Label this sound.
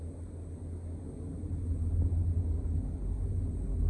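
rumble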